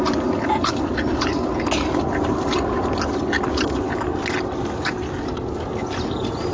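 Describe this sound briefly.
Shetland pony licking and chewing ice cream off a stick, with small irregular wet clicks from its lips and teeth.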